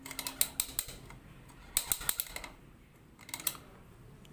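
Three short bursts of quick, sharp clicking, about a second and a half apart, from a Huina 1720 diecast crawler crane model being worked by hand.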